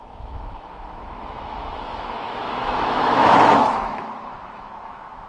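A 2015 Holden Caprice V with its L77 V8 drives past at speed, engine and tyre noise building as it approaches, peaking about three seconds in with a whoosh as it passes, then fading away.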